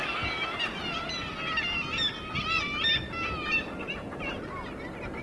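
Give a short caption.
Seabird colony calling.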